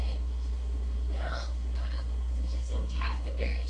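Steady low electrical mains hum running under the recording, with a faint voice coming in briefly twice.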